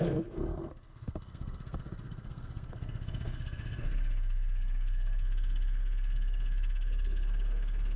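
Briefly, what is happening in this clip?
Engine of a motorized outrigger boat running steadily while the boat is under way.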